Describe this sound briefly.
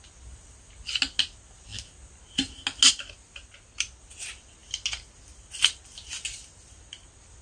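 Sectioned aluminium tube stakes being handled and folded together.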